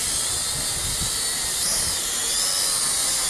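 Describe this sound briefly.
FQ777 Mantis toy quadcopter's small motors and propellers whining in flight, the pitch wavering as it is pushed around by the wind.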